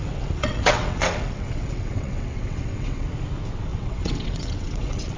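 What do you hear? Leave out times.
Moong dal vadas deep-frying in hot oil in a pan over a gas burner, with a steady low rumble underneath.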